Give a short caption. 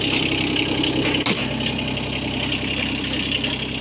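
Lovol FR18E2-U mini excavator's diesel engine idling steadily.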